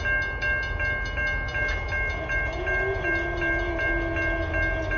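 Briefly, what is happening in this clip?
Railroad grade-crossing warning bell ringing in a steady, even repeated pulse from the moment it switches on: the crossing has activated for an approaching train.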